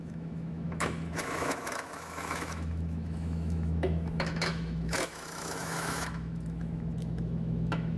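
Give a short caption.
Cordless impact wrench, fitted with an 18 mm deep-well socket on an extension, spinning off the bumper reinforcement beam's retaining nuts in a series of short bursts of rapid hammering.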